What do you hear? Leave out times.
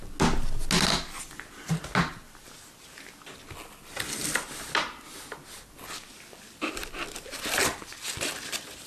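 Hard plastic carrying case being opened.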